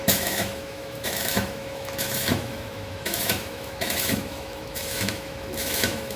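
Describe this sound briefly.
Stick (arc) welding on a steel C-channel canopy frame.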